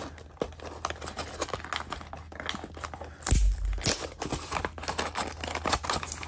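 Clear plastic shrink-wrap being torn and crinkled off a small cardboard toy box, with rapid irregular crackles and one loud thump about halfway through.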